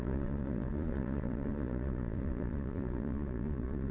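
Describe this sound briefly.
Steady rush of wind and rolling noise inside the cockpit of the KillaJoule electric streamliner motorcycle at high speed.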